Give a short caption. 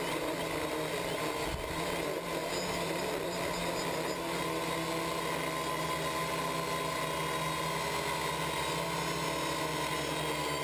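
Quadcopter's electric motors and propellers whirring steadily in flight, heard up close from the on-board camera.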